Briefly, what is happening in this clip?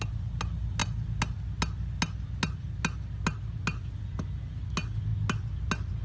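A knife blade chopping into hard, dry ground, digging a hole.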